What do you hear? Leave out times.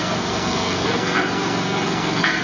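A steady mechanical drone throughout, with a few sharp metal clinks as a ladle and steel bucket knock against the large aluminium cooking pot while oil is ladled in.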